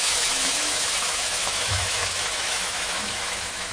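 Freshly washed coriander and mint leaves sizzling in hot oil in a kadai, a loud steady hiss that slowly dies down, with a dull knock about two seconds in.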